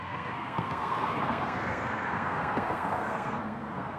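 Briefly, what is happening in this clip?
Steady road traffic noise.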